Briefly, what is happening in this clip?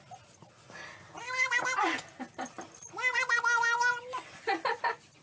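Tabby cat meowing.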